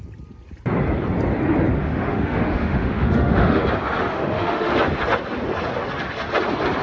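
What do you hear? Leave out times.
Aircraft flying overhead.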